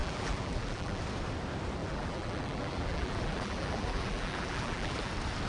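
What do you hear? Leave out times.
Steady wind noise on the microphone over the wash of water and passing boat engines, with no distinct events standing out.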